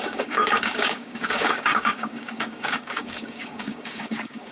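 Plastic cling film pulled from its roll and stretched over a glass bowl, crinkling in a run of irregular crackles that are loudest in the first two seconds.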